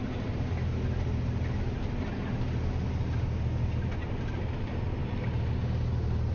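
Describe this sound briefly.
Diesel truck engine running under way, heard inside the cab along with road noise.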